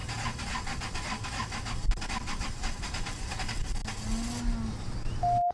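Loud vehicle engine noise close by, rough and steady, ending in a short beep and a sudden cut near the end.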